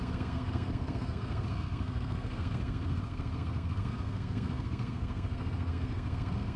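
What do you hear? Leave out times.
Yamaha Raptor 700 quad's single-cylinder four-stroke engine running, heard on board, its pitch rising and falling as the throttle is opened and closed over the rough trail.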